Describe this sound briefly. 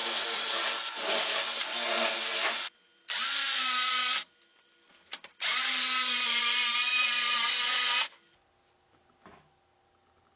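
Drill boring a row of holes through a plywood base plate with a Forstner-style bit, in about ten short bursts with brief pauses between them, one per hole.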